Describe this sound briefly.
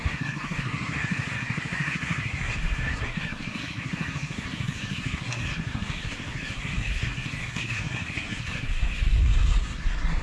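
A steady low, rapidly pulsing engine-like drone, of the kind a boat motor makes.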